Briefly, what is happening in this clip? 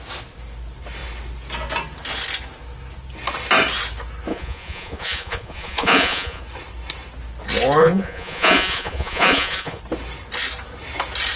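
Ratchet wrench turning a 2007 Mini Cooper S engine over by hand at the crankshaft, clicking in irregular short spurts. The engine is being rotated to check the cam timing after a timing chain replacement.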